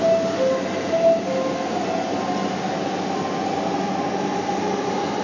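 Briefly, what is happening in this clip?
Yamanote Line electric train pulling out of the platform. Its traction motors whine, rising in pitch as it gathers speed, over a steady rumble of the cars.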